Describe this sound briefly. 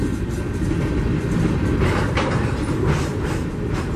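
Coal train's hopper cars rolling past: a steady rumble of steel wheels on the rails.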